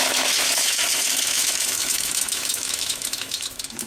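Wood pellets pouring out of a Yoder YS640 pellet smoker's hopper clean-out chute into a metal can: a loud, dense rattling rush that thins out to scattered clicks of the last pellets by the end.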